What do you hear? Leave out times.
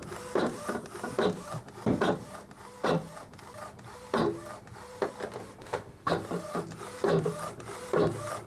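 Epson Stylus Photo R1900 inkjet printer, converted for direct-to-garment printing, printing a t-shirt.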